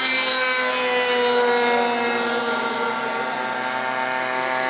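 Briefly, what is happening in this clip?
Radio-controlled scale Cessna model plane's engine and propeller buzzing steadily in flight.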